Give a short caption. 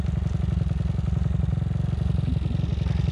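Dirt bike engine revving with its pitch rising and falling as it climbs a loose gravel hill.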